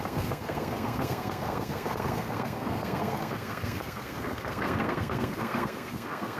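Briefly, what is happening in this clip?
Wind buffeting the microphone on the open deck of a moving ferry, a steady rushing noise that rises and falls in gusts.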